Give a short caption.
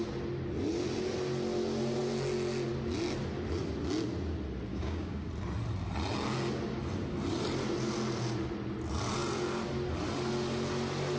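Monster truck's supercharged V8 engine revving hard, its pitch rising and falling over and over, with occasional sharper knocks.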